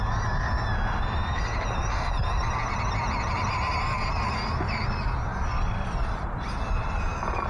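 Electric motor and gearbox of a 1/18-scale FMS FCX18 RC crawler whining as it climbs over rocks and wood, the pitch wavering up and down with the throttle, over low wind rumble.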